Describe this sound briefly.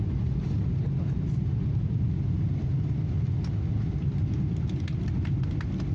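Steady low rumble inside an airliner cabin as the jet rolls and taxis on the ground after landing: engine and tyre noise carried through the fuselage.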